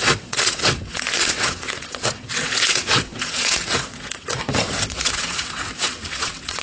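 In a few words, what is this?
slime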